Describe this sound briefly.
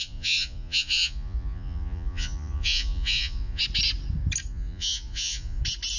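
Caged francolins (teetar) calling in repeated phrases of rapid, shrill notes.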